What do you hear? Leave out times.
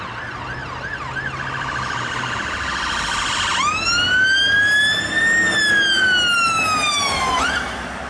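Emergency vehicle siren passing in traffic: a fast yelp.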